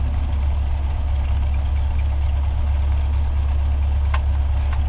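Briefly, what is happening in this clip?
Single-engine light plane's piston engine and propeller running at low taxi power, a steady low drone heard from inside the cabin.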